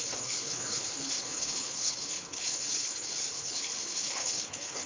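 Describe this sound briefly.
Wooden spatula stirring and scraping sesame seeds as they dry-roast in a kadai: a continuous rustling scrape of seeds against the pan, with a few small clicks.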